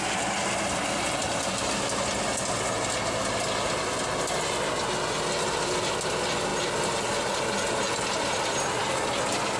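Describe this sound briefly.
Tractor engine running steadily under load while driving a rotary ridger whose rotating tines churn the soil into ridges, with a faint whine that slowly dips and rises in pitch.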